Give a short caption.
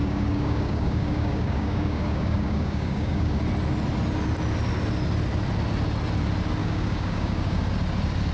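Honda CBR1100XX Super Blackbird's inline-four engine idling steadily.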